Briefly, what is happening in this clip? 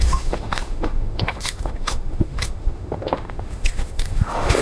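Close-miked eating of spiced crab: biting, chewing and crunching through shell and meat, with many sharp cracks and clicks.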